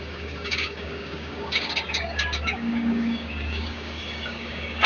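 Doosan DX140 wheeled excavator's diesel engine running steadily, heard from inside the cab, with a few light clicks in the first few seconds and a single sharp knock about five seconds in.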